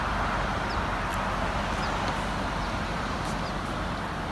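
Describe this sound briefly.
Steady low rumble of a cargo ship passing on the river, with a few faint bird chirps.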